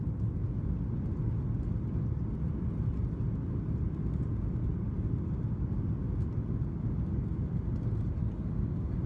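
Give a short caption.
Steady low rumble of cabin noise inside a Boeing 737-800 on final approach: its CFM56-7B engines and the rushing air, with a faint steady hum over it.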